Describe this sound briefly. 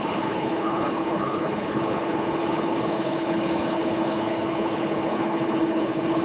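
Twin jet engines of a Boeing 777 airliner running as it rolls out and slows on a wet runway after touchdown: a steady whine and hum over a haze of noise.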